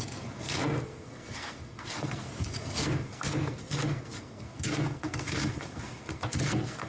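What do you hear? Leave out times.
Chef's knife chopping green onion and onion on a plastic cutting board.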